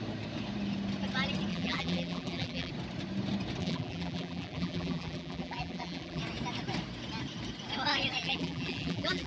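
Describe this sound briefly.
Van engine and road noise heard from inside the moving cabin, a steady hum whose pitch shifts up and down as the van changes speed.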